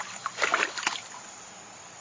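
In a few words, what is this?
insects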